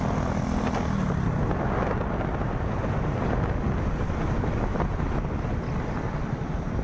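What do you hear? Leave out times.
Small motorcycle engine running steadily while riding, over wind and road noise.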